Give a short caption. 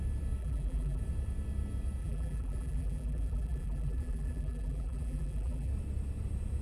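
Helicopter cabin noise in flight: a loud, steady low drone from the rotor and engine, with several steady high whining tones over it, heard from inside the cabin.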